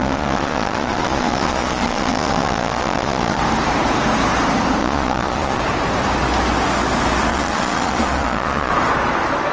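Steady city street traffic: cars and buses passing in a continuous rumble that eases off about nine and a half seconds in, with a short click near the end.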